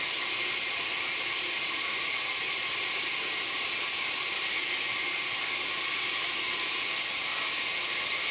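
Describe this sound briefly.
Band sawmill cutting through a large log: a steady hiss of the blade in the wood over the machine's running noise, with faint steady tones, unchanging throughout.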